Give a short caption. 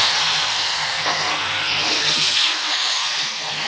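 Canister vacuum cleaner running steadily with a constant rushing suction hiss.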